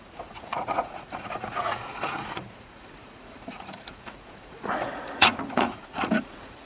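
Hive tool prying a plastic hive-top feeder loose from a wooden hive box: scraping, then a few sharp knocks, the loudest about five and a half seconds in.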